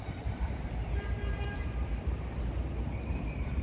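Busy city street ambience: a steady low rumble of traffic, with a few faint high-pitched tones about a second in.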